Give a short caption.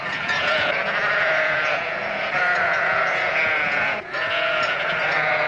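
Sheep bleating, many calls overlapping as from a whole flock.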